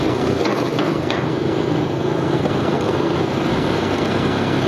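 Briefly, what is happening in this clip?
Motorcycle on the move through city streets: steady engine and road noise with no pauses.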